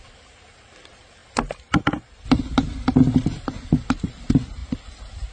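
Wooden spoon mixing a soft dough in a carved wooden bowl. It starts about a second in with a few sharp knocks of spoon on bowl, then a quick run of knocks and wet squelches of the dough, which stops a little after four seconds in.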